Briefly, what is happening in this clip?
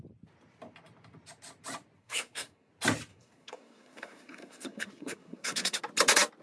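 Timber framing being handled and fitted together: irregular knocks and scraping of wood against wood.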